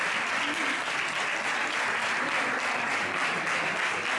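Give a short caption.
Crowd applauding steadily, a dense continuous clapping with voices mixed in.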